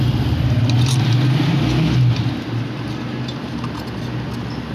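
A low steady motor hum that fades after about two seconds, with a few light clicks as a wooden strip is fitted between two iron plates in a plastic bottle of salt water.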